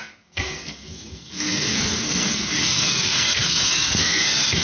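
Stainless-steel trowel scraping across drying marmorino plaster, pressing it down to compact and burnish the surface: a steady, high hissing scrape that starts about one and a half seconds in, after a brief silent gap near the start.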